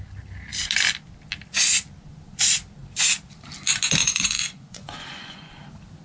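Aerosol spray-paint can sprayed in four short hissing bursts, about one a second, followed about four seconds in by a quick run of metallic clicks and a last faint hiss.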